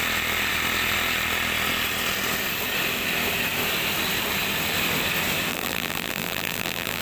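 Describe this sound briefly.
Small petrol engine of a rice transplanter running steadily, with the rattle of its chain drive, gears and planting arms turning.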